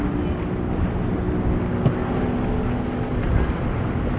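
Dusky center-console boat's engine running steadily as the boat heads out through choppy water, over a steady hiss of wind and rushing water.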